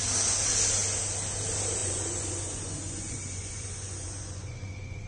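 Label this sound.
breathing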